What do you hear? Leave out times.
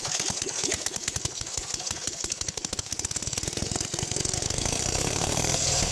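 Homebuilt V-twin engine on a Harley-Davidson motorcycle, its valve gear driven by exposed chains, running with a rapid, even stream of firing pulses.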